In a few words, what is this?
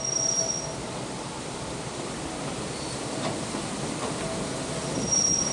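train wheels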